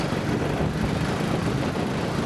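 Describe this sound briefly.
Motorcycle engine running steadily while riding, with surrounding street traffic.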